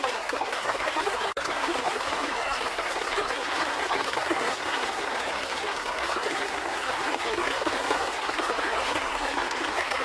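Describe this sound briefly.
Steady rushing water: an even, unbroken water noise with no swells of surf and only a few faint ticks.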